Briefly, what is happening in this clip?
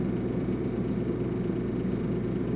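Steady low mechanical hum of room tone.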